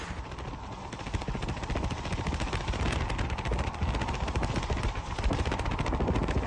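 Road rumble and wind noise of a moving car heard from inside, with many quick rattling knocks.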